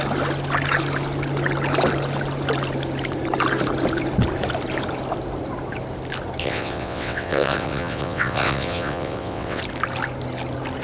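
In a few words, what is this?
kayak paddle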